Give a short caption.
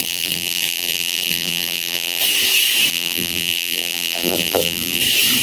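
A gillnet being hauled by hand into an aluminium boat, with a few short knocks and rustles of the net against the hull. A steady high hiss lies under them.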